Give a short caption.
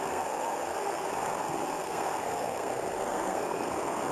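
Freight train of a Class 66 diesel locomotive hauling Rils tarpaulin-covered bogie wagons, growing louder as it approaches.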